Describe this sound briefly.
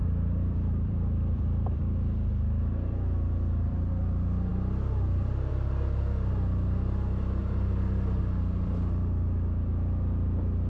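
CFMOTO G3 1000's engine running steadily while being ridden, a loud low rumble whose pitch rises and falls a few times as the engine speed changes.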